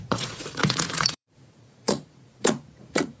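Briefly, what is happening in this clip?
Hands pressing and squishing thick slime, making rapid, irregular clicking and popping crackles.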